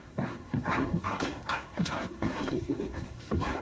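A puppy and a larger dog playing: scuffling, with quick irregular clicks and knocks of paws and claws on the rug and floor, and panting.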